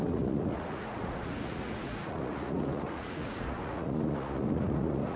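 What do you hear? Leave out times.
Freefall wind blasting over the camera's microphone.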